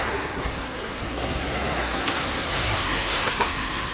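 Wind rushing over the microphone of a camera riding on a moving bicycle, mixed with tyre and road noise. It is loudest at the start and eases off within the first second. There are two short rattles, one about two seconds in and one about a second later.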